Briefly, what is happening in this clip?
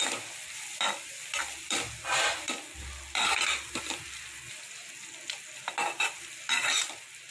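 A spatula stirring and scraping through capsicum and ground peanut masala in a kadai, in quick, irregular strokes over a steady sizzle.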